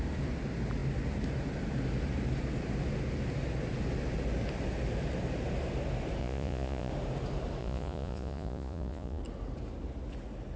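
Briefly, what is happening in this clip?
Distant engine noise.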